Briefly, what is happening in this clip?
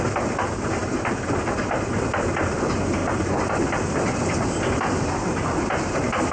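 Metro train running, heard from inside the car with passengers' voices.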